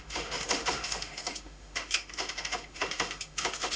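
Irregular clicking and light rattling as the Crown CTS 8200 amplifier's plug-in channel cards are wiggled by hand in their slots, to test for a loose connection behind the amplifier's relay dropout. A faint steady hum runs underneath.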